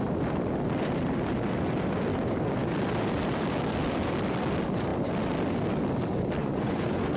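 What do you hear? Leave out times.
Electric multiple unit (EMU) local train running at speed, heard on board: a loud, steady rumble of the coach with rushing air and wind on the microphone.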